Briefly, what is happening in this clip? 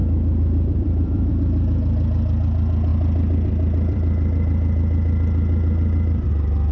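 Clark forklift's Waukesha D155 engine running at idle with a strong, steady low hum.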